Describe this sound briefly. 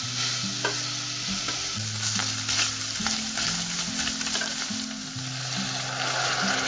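Ground pork sizzling and frying in a stainless steel pot as it is stirred and browned with a wooden spoon.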